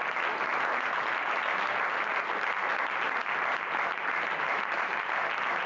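Audience applauding: steady, dense hand-clapping from a room full of people.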